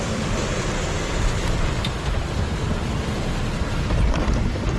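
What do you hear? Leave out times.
Ford Ranger pickup driving past through deep snow.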